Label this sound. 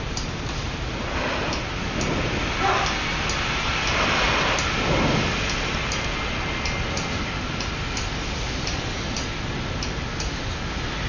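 computer mouse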